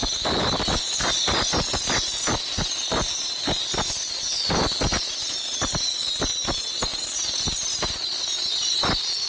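Thousands of baby rockets (tiny Dutch bottle rockets) going off together: a dense, steady high whistling of many rockets at once, with wavering whistles above it, and many sharp pops and cracks in quick, irregular succession.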